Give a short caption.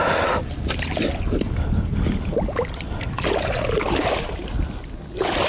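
Wind rumbling on the microphone, with heavy breathing and water splashing as a giant snakehead is released by hand into the shallows and swims off.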